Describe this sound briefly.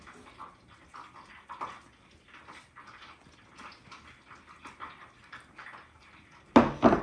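Soft handling noises as hands lift and press floured yeast-dough balls on a wooden table.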